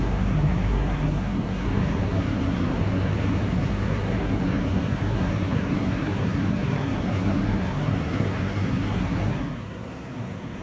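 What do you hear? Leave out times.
Industrial air blower running steadily, a loud rush of air with a low hum, forcing air through a duct into the bottom of a sintering bed.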